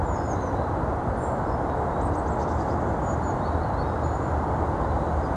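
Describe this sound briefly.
Steady low outdoor background rumble with faint, short, high chirps of small birds scattered throughout.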